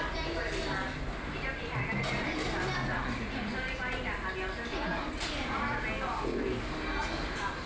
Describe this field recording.
In the Restaurant, Sony PCM D50 + Soundman OKM II